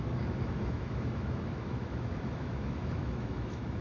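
Steady low rumble of a car driving, engine and tyre noise heard inside the cabin.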